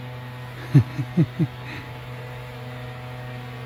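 Small quadcopter drone's propellers giving a steady hum. Just after half a second in, four short sounds, each falling quickly in pitch, come one after another within under a second.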